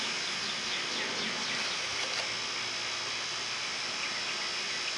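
Outdoor ambience of insects: a steady high-pitched insect buzz over a hiss, with runs of quick falling chirps, most in the first couple of seconds and a few more near the end.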